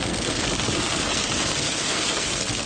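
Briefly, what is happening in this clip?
Hailstorm: a loud, steady downpour of rain and hail.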